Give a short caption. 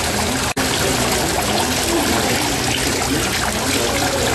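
Decorative indoor water wall: water spilling steadily over a ledge in thin streams and splashing into the basin below, a continuous trickling.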